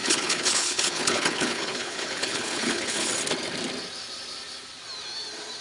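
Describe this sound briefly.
Scratch-built radio-controlled bulldozer's small drive motors and gearboxes whining as it tracks along pushing dirt with its blade. The whine cuts out briefly several times as the machine stops and starts.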